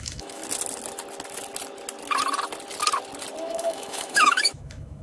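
Foil sachet of a hydrogel mask crinkling and rustling as it is cut and opened.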